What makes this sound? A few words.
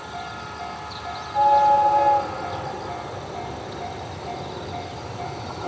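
train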